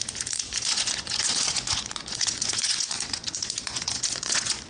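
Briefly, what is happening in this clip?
Foil wrapper of a 2017 Topps baseball card pack being crinkled and torn open by hand.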